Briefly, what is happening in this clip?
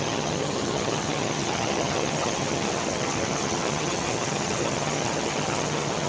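Water pouring over a low weir and churning into white water below: a steady rushing noise.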